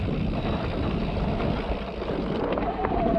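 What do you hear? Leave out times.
Electric mountain bike ridden over a rough dirt trail: a steady rolling noise of tyres on the ground, with frequent knocks and rattles as the bike jolts over bumps.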